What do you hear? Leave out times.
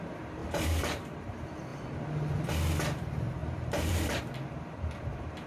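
Sewing machine running in five short bursts with pauses between, stitching a blouse sleeve onto the armhole.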